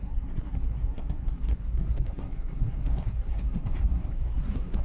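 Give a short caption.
Off-road vehicle driving over a rough gravel track, heard from inside the cabin: a steady low rumble from the engine and tyres, with frequent knocks and rattles as the vehicle jolts over stones.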